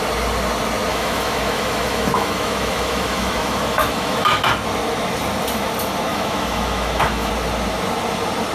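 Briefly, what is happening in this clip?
Electric kettle heating towards the boil with a steady rushing noise, while light glassy clinks and knocks of kitchenware come now and then.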